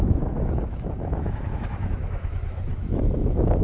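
Motorcycle engines running as the bikes ride slowly past close by on a dirt track, with wind buffeting the microphone; the nearest bike gets loudest near the end.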